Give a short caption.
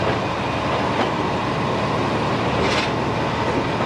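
Moving diesel passenger train heard from on board.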